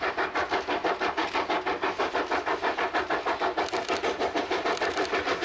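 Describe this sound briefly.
South African Railways steam locomotive working hard.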